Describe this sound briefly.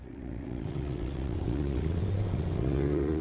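Classic cars driving past one after another, each engine rising in pitch as it accelerates by and fading as the next one comes.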